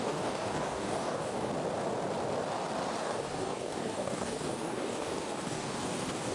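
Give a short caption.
A motorboat under way: steady engine noise mixed with the rush of water along the hull.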